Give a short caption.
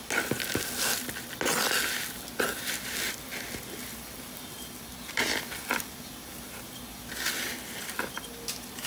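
Loose soil from an expanded soil pellet being scraped off a black tray and tipped into a ceramic pot: irregular scrapes and light taps of the utensil on the tray and pot rim.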